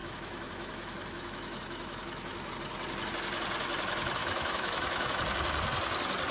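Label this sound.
diesel engine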